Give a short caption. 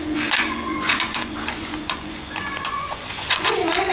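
An MX5500 hand-held price labeller's red setting knob being turned, its print bands ratcheting with a string of sharp clicks.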